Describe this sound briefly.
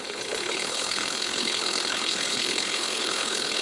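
Miniature tea-light-heated Wilesco steam engine running, its oscillating cylinder and flywheel making a fast steady hissing whir.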